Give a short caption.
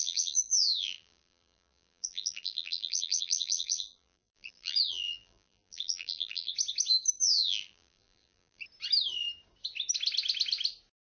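European goldfinch singing.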